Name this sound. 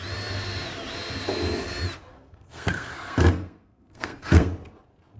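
cordless drill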